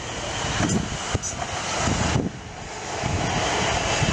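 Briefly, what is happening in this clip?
Passenger electric multiple unit passing close by.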